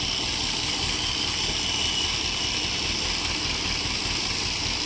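Escorts Hydra mobile crane's diesel engine running steadily, a constant low rumble with a steady hiss above it.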